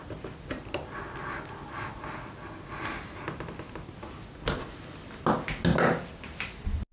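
Stanley-style utility knife blade drawn along the scored outline of a butt hinge recess in a softwood block, faint scratching strokes that deepen the cut line. A few sharper, louder clicks and knocks come in the last three seconds.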